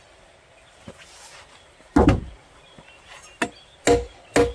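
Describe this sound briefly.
Machete chopping into a freshly cut wooden log to notch it.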